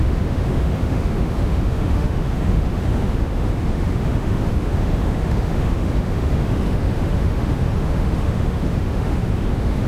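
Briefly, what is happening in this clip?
Steady, loud rushing noise, strongest in the low end, with no change or break throughout.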